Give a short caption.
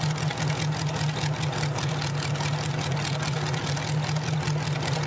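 Rover 3.5-litre aluminium V8 in a 1948 Volvo T22 tractor, running loud and steady through short open exhaust stacks.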